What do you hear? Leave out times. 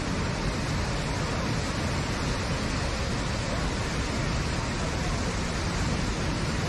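A large cascading waterfall in heavy rainy-season flow, its water rushing down the rocks in a loud, steady, unbroken noise.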